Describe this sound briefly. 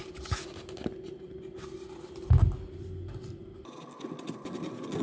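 Hands taking apart a broken 6-inch loudspeaker.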